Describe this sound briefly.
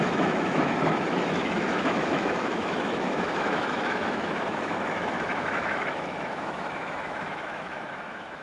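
A diesel-hauled passenger train running through a station, with steady engine and wheel noise and a faint whine rising in pitch.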